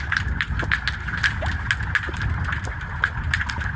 Hydrophones in the Senegal River recording the sounds of sardines feeding from the Faidherbe Bridge. Hydrophones by Jez Riley French, recorded on Zoom H4 recorder.